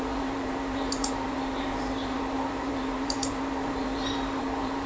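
Computer mouse clicking: two short pairs of clicks about two seconds apart, over a faint steady electrical hum.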